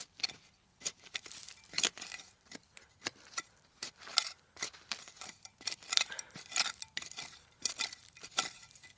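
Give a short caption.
Serrated metal hand digging tool stabbing and scraping into dry dirt full of nails and broken glass.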